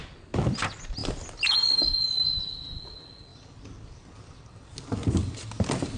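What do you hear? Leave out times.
Knocks and clatter of things being handled.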